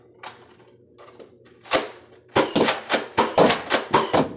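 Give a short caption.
Hard plastic clicking and clacking as a Nerf blaster built from two Mega Magnus blasters is handled and loaded.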